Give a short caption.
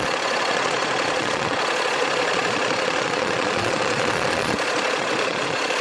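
Cummins ISC diesel engine of a Freightliner M2 water truck running at idle.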